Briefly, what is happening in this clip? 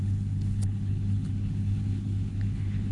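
Steady low hum of a running motor, even and unchanging, with a few faint clicks.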